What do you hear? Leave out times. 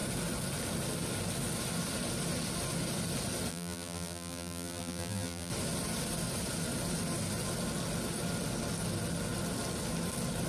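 Food sizzling in a hot pan over a steady mechanical hum.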